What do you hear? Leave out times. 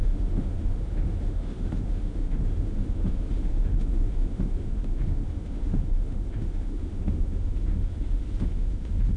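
Car engine and tyre rumble heard from inside the cabin while driving. After slowing.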